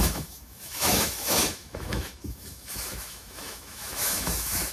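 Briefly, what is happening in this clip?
Intermittent rustling and soft knocks of wool and tweed blazers being lifted out of a box and handled.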